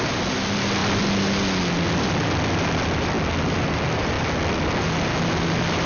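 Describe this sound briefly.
Model Piper airplane's motor and propeller running in flight, a steady drone that rises and falls in pitch a few times with throttle changes. Loud wind rush on the onboard camera's microphone covers it.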